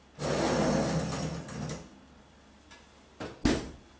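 Metal oven rack with a cake tin on it slid into a built-in oven, a scraping rumble lasting about a second and a half. Then the oven door is shut with two sharp knocks near the end, the second the loudest.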